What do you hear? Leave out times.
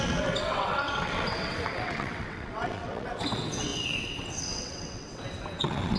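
Indoor futsal play in a reverberant sports hall: players shouting to each other, the ball being kicked and bouncing on the wooden floor, and shoes squeaking on the court.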